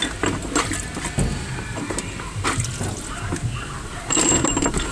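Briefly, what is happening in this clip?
Light metallic clicks and clinks from hand work on the opened block of an Isuzu 4BA1 diesel engine.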